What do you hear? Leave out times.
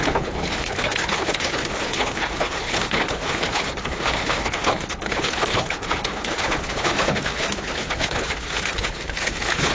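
Heavy rain and hail pelting a vehicle's roof and windshield, heard from inside the cab as a loud, dense clatter of impacts that keeps up steadily.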